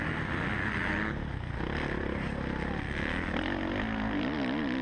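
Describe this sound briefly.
Motocross bike engine at racing speed, heard on board. The revs keep rising and falling with throttle and gear changes, with a few brief dips where the throttle is chopped.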